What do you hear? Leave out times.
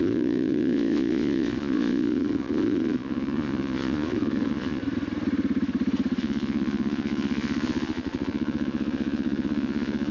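KTM dirt bike engine running continuously as the bike is ridden along a muddy trail, the engine note rising and falling with the throttle.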